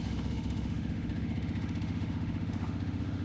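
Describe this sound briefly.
Four-cylinder turbocharged engine idling steadily with an even, fast low pulse.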